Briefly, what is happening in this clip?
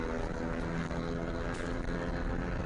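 Motorcycle engine running under way.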